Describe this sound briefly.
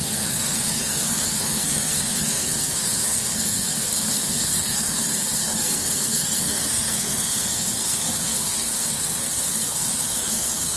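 LMS Stanier Black Five 4-6-0 steam locomotive 44871 standing with steam venting.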